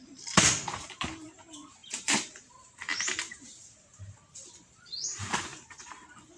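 Coconut husks being hacked and torn apart with a long-handled hand tool: irregular sharp cracking strikes, the loudest about half a second in, and a few short rasping rips of husk fibre.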